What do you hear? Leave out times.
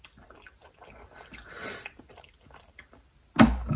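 A person chewing spoonfuls of beef stew close to the microphone.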